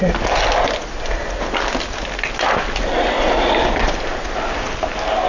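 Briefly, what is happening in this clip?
Footsteps crunching and shuffling over debris on the floor of a derelict building, with scattered sharp clicks and knocks and faint, indistinct voices.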